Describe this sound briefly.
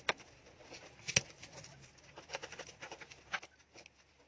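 Large kitchen knife mincing garlic on a bamboo cutting board.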